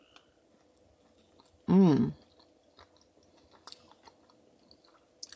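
A person chewing a mouthful of cinnamon bun close to the microphone: faint, scattered wet mouth clicks. About one and a half seconds in comes a short, loud hummed voice sound.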